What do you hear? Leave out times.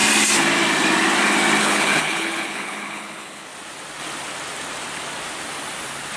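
Heavy tow truck's engine running as it hauls a towed bus past, mixed with other road traffic.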